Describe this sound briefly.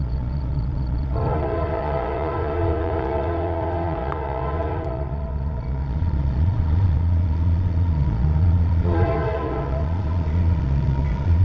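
Diesel freight locomotive's air horn sounding a long blast, a short one and another long blast over the low rumble of its engines as it approaches. After the horn the train rolls past with steady wheel-on-rail noise.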